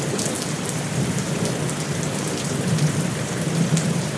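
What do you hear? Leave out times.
Steady rain fading in.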